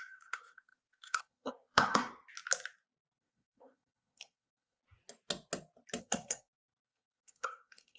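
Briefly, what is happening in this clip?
Ripe bananas squashed in a glass bowl, a run of soft squishing and small clicks against the glass.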